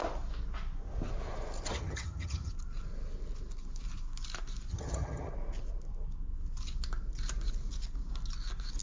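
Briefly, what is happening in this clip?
Light clicks, scrapes and rustles of hand work on a cylinder head while tappet clearances are checked.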